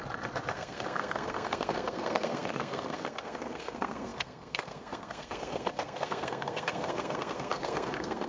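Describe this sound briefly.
Skateboard wheels rolling over stone paving slabs: a steady rumble broken now and then by sharp clacks of the board.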